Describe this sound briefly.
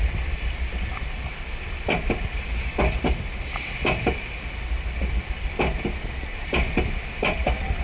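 Mine-train roller coaster climbing its chain lift hill.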